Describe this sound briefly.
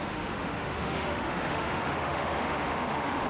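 City street ambience.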